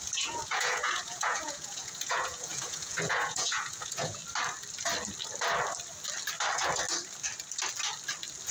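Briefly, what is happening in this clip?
Hailstorm with heavy rain.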